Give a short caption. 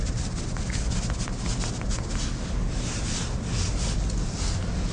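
Scratchy rustling of a hand stroking a cat's fur close to the microphone.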